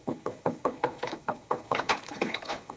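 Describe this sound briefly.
Rapid knocking on a door.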